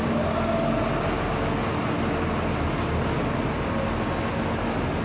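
Diesel engines of large intercity coaches running close by: a steady low rumble with a constant hum over it.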